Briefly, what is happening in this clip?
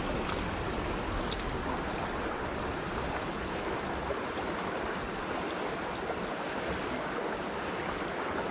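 Shallow rocky stream running.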